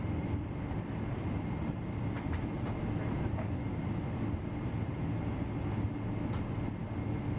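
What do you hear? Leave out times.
Cabin noise inside a Boeing 777-200LR while it taxis: the GE90 engines at low taxi power give a steady low rumble, with a faint, high, steady whine above it.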